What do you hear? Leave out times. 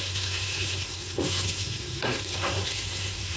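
Butter sizzling steadily in a non-stick pan as a besan-coated bread sandwich fries.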